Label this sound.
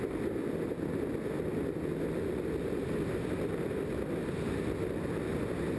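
RC airplane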